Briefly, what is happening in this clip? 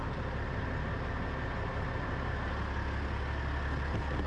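Heavy diesel truck engine idling steadily, a deep even rumble with a steady high-pitched whine above it.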